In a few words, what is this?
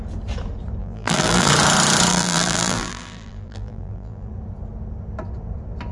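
impact wrench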